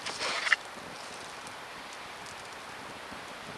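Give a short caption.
Small campfire of twigs and dry sage crackling, with scattered sharp pops over a steady soft hiss.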